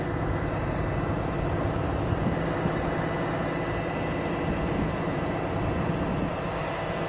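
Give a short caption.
Heavy rotator wrecker's diesel engine running steadily, powering the boom hydraulics as its winch lines lift a loaded trailer.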